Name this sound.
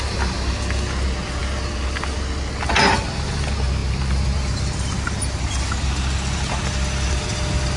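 excavator engine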